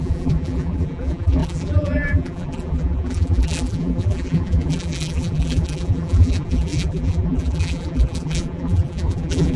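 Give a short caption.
Steady low road and engine rumble inside the cabin of a moving car, with scattered clicks and crackles of small plastic toy packaging being handled and opened.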